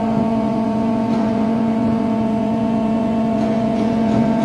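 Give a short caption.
Aircraft ground support equipment powering the jacked-up jet's systems during function checks, a steady machine hum of several fixed tones.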